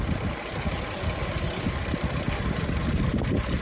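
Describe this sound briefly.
Low, uneven rumble of wind buffeting the microphone while riding along a street.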